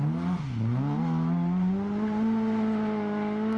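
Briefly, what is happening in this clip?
A rally car's engine approaching at full throttle, the revs climbing through several gear changes.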